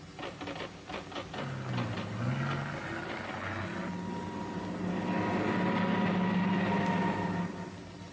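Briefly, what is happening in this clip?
Typewriter keys clattering in quick irregular strokes.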